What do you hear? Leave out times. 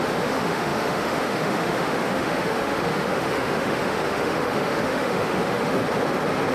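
Muddy floodwater of a cloudburst flash flood rushing down a valley in a steady, unbroken noise.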